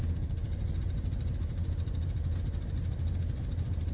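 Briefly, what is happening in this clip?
Quad (ATV) engines running at low revs: a steady low hum, with a few brief rises as the quads pull away slowly over the muddy track.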